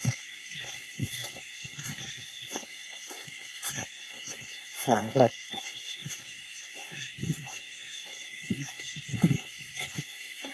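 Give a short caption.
Night insect chorus.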